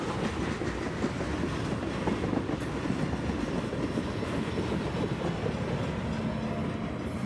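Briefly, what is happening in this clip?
Freight train tank cars rolling past, steel wheels clicking over rail joints.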